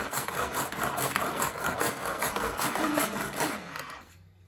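Hand-operated mini food chopper whirring and clattering as its blades spin through onion and garlic in a rapid, even run of strokes that stops about four seconds in.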